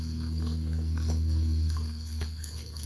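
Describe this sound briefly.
Raccoon chewing and smacking on peanut butter sandwich bread: a string of small, quick, wet clicks.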